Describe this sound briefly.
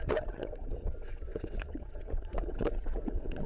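Loud, muffled sloshing and gurgling of water, with many small knocks and clicks throughout.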